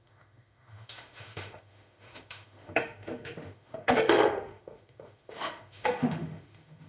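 Kitchen utensils and containers being handled on a countertop: an irregular run of clinks, knocks and scrapes, the loudest about four seconds in.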